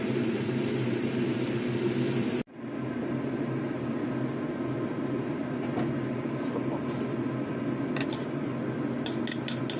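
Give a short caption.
Noodles, cabbage and meat sizzling in a wok as they are stirred and tossed with a utensil, with occasional scrapes and clicks, over a steady hum.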